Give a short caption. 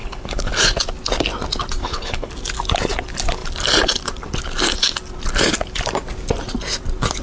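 Close-miked eating of spicy shell-on shrimp: repeated crunchy bites and wet chewing, coming irregularly.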